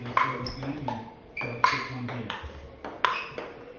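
Table tennis rally: a ping-pong ball clicking sharply off paddles and the table, about eight hits spaced roughly half a second to a second apart, each with a brief ring.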